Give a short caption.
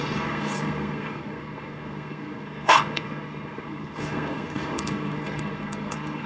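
Hands tapping and slapping against each other and the body while signing in sign language, with light rustling of the shirt.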